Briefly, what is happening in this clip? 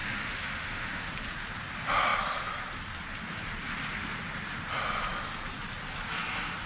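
Steady rain falling, a soft even hiss.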